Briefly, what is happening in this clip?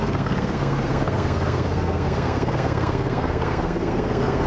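H-60 Seahawk-type navy helicopter hovering low over a ship's flight deck: steady rotor and turbine noise.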